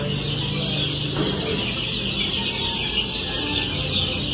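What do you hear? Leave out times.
A flock of young gamefowl chicks peeping continuously, a dense chorus of many short high cheeps overlapping, over a low steady hum.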